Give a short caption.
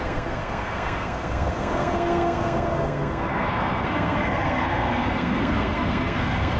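Jet airliners on final approach to land, their engines giving a steady rumble.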